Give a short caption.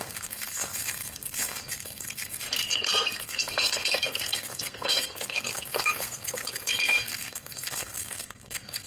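Clusters of light, bright clinks and crackles, like glass being handled, over a steady hiss, returning several times: part of a live-mixed, processed sound-art piece built from a house's own sounds.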